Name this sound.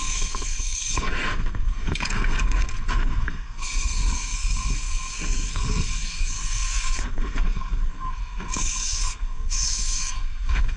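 spray can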